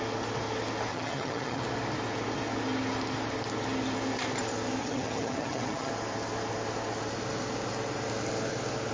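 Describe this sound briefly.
Hot oil sizzling steadily in a frying pan as banana slices fry.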